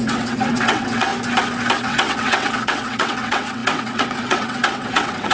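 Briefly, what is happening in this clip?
A wire whisk mixing batter in a plastic bucket. First comes a steady swishing as it stirs liquid.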